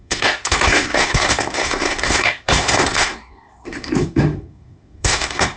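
Metal cutlery clinking and clattering as handfuls of forks and spoons are dropped into a drawer's plastic cutlery tray. It comes in a long run of rattling clinks, a short pause, a brief clink, then more clattering near the end.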